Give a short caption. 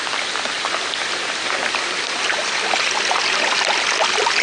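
Steady rain pattering on the river surface, with many scattered sharp ticks of drops.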